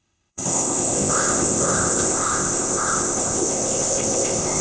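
Summer outdoor ambience: a steady high-pitched insect drone, with a bird cawing four times, about half a second apart, in the first half.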